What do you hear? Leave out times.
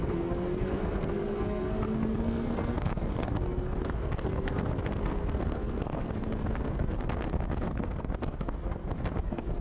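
S1 Lotus Elise engine heard from the open cockpit, accelerating hard through the gears.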